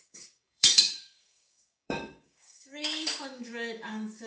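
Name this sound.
spoon and bowl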